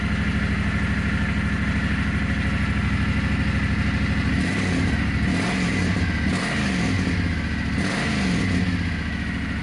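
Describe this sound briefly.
Triumph Thunderbird Storm's parallel-twin engine idling on its standard exhaust at a cold first start.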